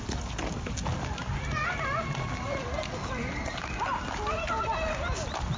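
Footsteps of people walking on a paved path, a string of short irregular steps, with faint voices talking.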